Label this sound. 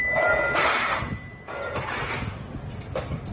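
metal bowl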